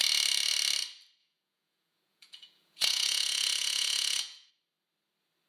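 Pneumatic air hammer firing in two bursts of about a second each, the second about three seconds in, driving a wheel stud into a brake rotor's hub flange. Faint clicks come between the bursts.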